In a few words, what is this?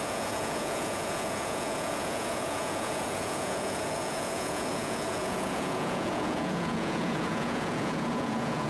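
train in rain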